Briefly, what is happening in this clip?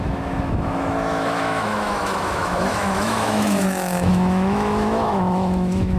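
1975 Holden Gemini rally car at full throttle up a hill stage.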